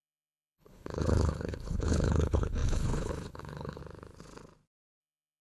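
Domestic cat purring right at the microphone, with a rapid low pulsing. It starts about half a second in, is loudest in the first half, softens for the last second or so and stops abruptly.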